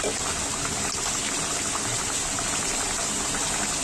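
Stuffed kachoris deep-frying in hot oil in a wok: a steady sizzle with many small crackles, and one sharper pop about a second in.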